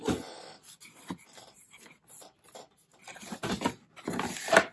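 Cardboard box flaps being pulled open and handled: irregular scraping and rustling of cardboard, with a louder scrape near the end.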